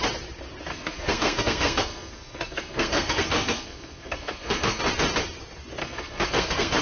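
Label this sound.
train wheels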